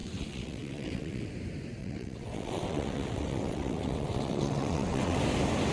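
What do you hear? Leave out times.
Atlantic Ocean surf: waves breaking and washing up the beach.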